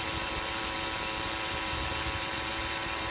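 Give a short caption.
Small motorized-bicycle engine running at steady high revs while cruising, its buzzing whine holding one pitch.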